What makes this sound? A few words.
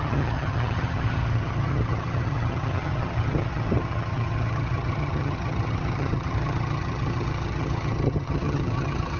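boom lift engine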